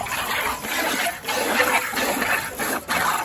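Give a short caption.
Goat being milked by hand into a plastic bucket.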